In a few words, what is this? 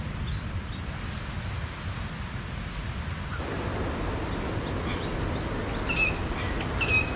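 bird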